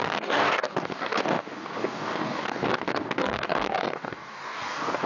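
Wind buffeting the microphone of a camera held out of a moving car's window, in irregular gusts. About three and a half seconds in, the gusts give way to the steadier road and engine noise heard inside the car.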